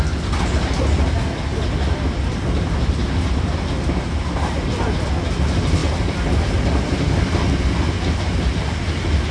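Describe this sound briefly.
Running noise of a Hankyu train heard from inside the car: a steady low rumble of wheels on the rails.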